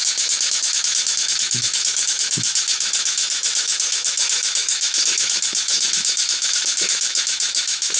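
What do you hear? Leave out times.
Battery-powered Thomas & Friends toy train engines pushing against each other on plastic track, their gearboxes clicking rapidly and evenly like a ratchet.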